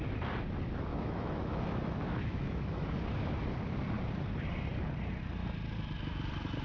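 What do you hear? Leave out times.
Dirt bike engine running while being ridden on a trail, its pitch rising and falling with the throttle.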